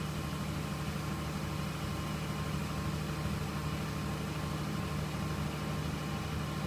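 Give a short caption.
IH 686 Turbo tractor's diesel engine running at a steady speed, driving an IH 82 combine whose unloading auger is emptying oats into a grain cart; a constant drone of engine and machinery with no changes in speed.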